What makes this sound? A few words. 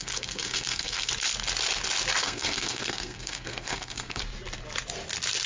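card pack wrapper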